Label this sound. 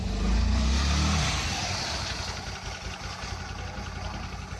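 motorcycle engine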